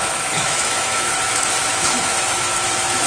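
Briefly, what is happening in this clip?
Steady hiss of background noise with two faint, steady tones running through it, the noise of the lecture's recording and sound system with no one speaking.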